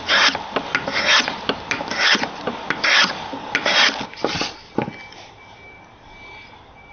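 Metal hand plane taking shavings off a small wooden handle blank in quick strokes, about two a second, each a short rasping swish. The strokes stop a little past halfway.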